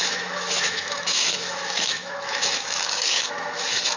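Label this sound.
footsteps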